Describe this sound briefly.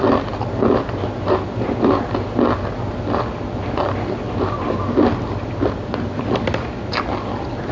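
A crunchy black sesame whole grain cereal bar being bitten and chewed.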